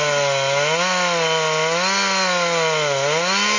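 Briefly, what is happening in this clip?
Large red Jonsered two-stroke chainsaw running at full throttle, cutting into a thick tree trunk.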